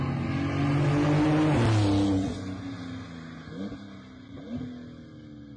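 Porsche 911 992 Targa 4S twin-turbo flat-six exhaust, loud for the first two and a half seconds with its pitch dropping about two seconds in. It then runs quieter with two short revs before cutting off suddenly near the end.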